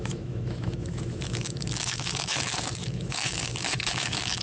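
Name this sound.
card pack wrapper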